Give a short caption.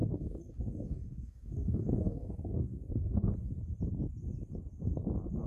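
Wind buffeting the microphone.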